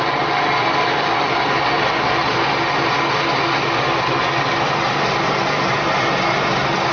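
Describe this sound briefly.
Small flat-die pellet mill running under load: a 4 HP single-phase 220 V electric motor drives the roller through an oil-filled gear reducer, pressing ground alfalfa through a 5 mm die. A steady mechanical running sound with an even hum and grinding of the roller on the die.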